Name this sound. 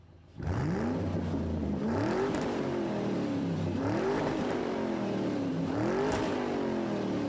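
engine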